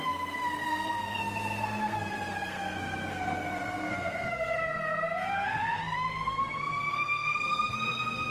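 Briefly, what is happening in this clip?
Fire truck's mechanical siren, of the Federal Signal Q type.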